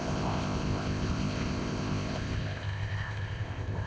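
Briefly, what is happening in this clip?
A vehicle engine running with a steady low hum, under faint background voices.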